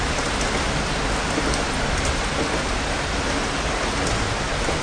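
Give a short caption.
Steady rain falling in an even hiss.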